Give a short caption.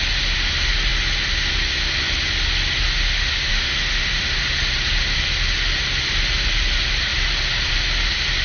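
Kitfox light aircraft's piston engine and propeller running steadily under a constant rushing hiss, the engine note changing speed a few times.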